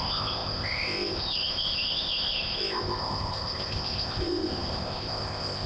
Shuishang Ln., Puli Township - early morning
early morning, Sounds of various birds
Zoom H2n MS+XY